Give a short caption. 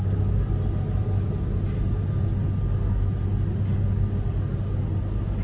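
Commercial drum coffee roaster and its cooling tray running with a steady low hum, the tray's rotating arms stirring a freshly dropped batch of roasted beans.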